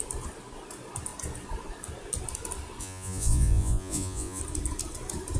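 Typing on a computer keyboard: irregular quick runs of key clicks. Under them is a low rumble that swells about three seconds in.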